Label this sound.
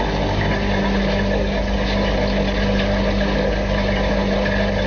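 hum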